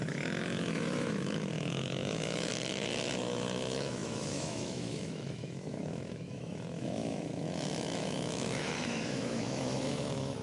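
Motocross motorcycle engines revving as several bikes race past close by, the pitch repeatedly rising and falling with the throttle.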